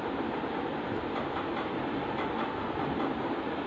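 Steady rushing background noise at a constant level, with a few faint clicks.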